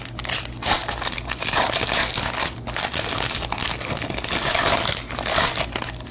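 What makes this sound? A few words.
card pack wrapper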